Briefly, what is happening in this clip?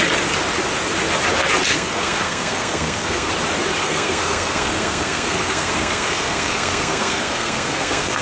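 Steady hiss in the background.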